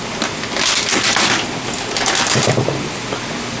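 Plastic seasoning bags crinkling and rustling as they are handled, with a sharp crackle about one and a half seconds in and a softer rustle later.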